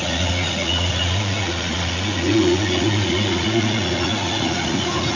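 Diesel engine of an orange Hino medium-duty truck pulling up a steep hill: a steady low drone, with a higher whine joining about two seconds in for a couple of seconds.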